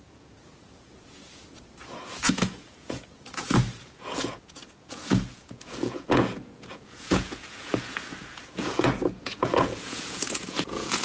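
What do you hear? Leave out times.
Hands pressing, poking and stretching a white fluffy slime, giving irregular crackling, popping and tearing sounds.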